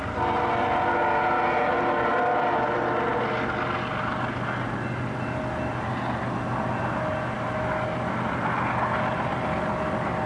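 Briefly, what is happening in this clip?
Diesel freight locomotive's air horn blowing the grade-crossing signal: two long blasts, a short one and a long one, each a chord of several tones, over the locomotive's steady engine rumble. The engine and the rolling cars run on after the horn stops.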